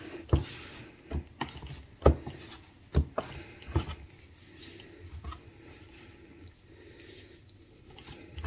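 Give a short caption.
Marinated raw chicken pieces being dredged one by one in seasoned flour. Handling noise with irregular soft knocks and taps, scattered unevenly throughout.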